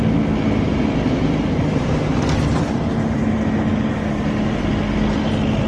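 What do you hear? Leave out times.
Scania double-decker bus running on the move, heard from inside.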